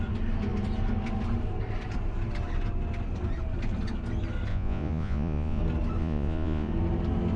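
Fendt 828 Vario tractor's six-cylinder diesel engine running while driving, heard from inside the cab, with frequent light clicks and rattles. The engine note begins to rise in pitch near the end as the tractor speeds up.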